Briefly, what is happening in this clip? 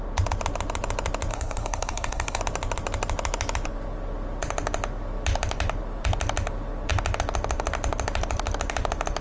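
Think6.5 v2 gasket-mount mechanical keyboard with lubed and filmed Marshmallow switches on an FR4 plate and CMK Modo 2 keycaps being typed on. Fast runs of keystrokes are broken by short pauses.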